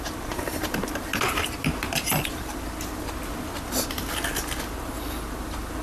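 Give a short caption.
Crisp snaps and crunches of raw vegetables being broken and bitten while eating.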